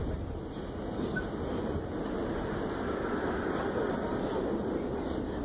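Ride noise inside a moving R68 subway car: a steady rumble of wheels on rail with faint clicks.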